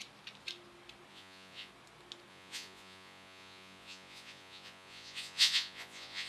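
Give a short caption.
Clear plastic lollipop wrapper crinkling in the fingers as it is pulled off a lollipop: scattered light crackles.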